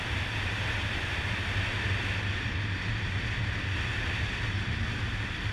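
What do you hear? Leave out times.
Honda Dazzler motorcycle riding at speed: steady wind rush on the camera's microphone over the engine and tyre noise.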